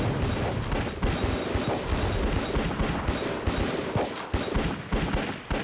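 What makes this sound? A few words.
gunfire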